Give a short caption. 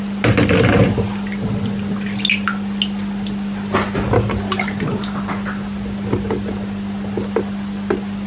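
Water splashing and dripping as cherry plums are washed and drained.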